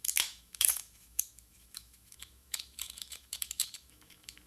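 Irregular light clicks and clacks against a low room hum. Two sharper clacks come about half a second and half a second in, followed by a quicker run of fainter taps.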